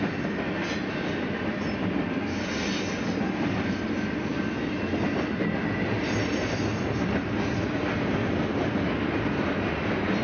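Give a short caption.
A long BNSF freight train rolling steadily past at close range.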